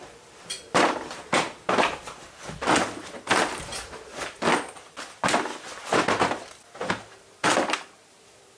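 Clothes being tossed into an open suitcase: a run of soft thuds and rustles, one about every half second, stopping about seven and a half seconds in.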